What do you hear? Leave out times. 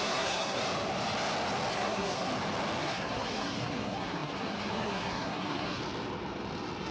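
Blue Angels F/A-18 Hornet jets flying past low, their twin jet engines a loud, continuous roar.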